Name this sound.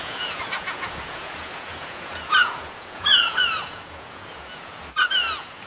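dog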